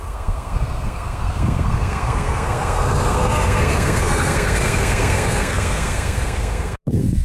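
NS Sprinter electric multiple unit passing close by: a rumble and rush that builds over the first couple of seconds, peaks around four seconds in with a faint whine on top, then eases off. It cuts off abruptly near the end, giving way to wind on the microphone.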